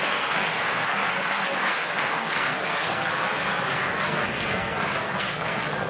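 Crowd of spectators applauding, a steady dense clapping.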